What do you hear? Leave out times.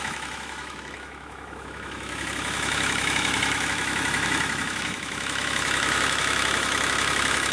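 Yanmar 3TNV84T three-cylinder turbocharged diesel idling steadily, heard close up in the engine bay.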